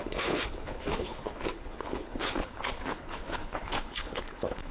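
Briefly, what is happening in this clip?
Close-miked eating of sauced spicy skewers.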